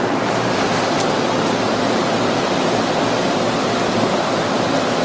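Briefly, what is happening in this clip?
Steady, even hiss of background noise.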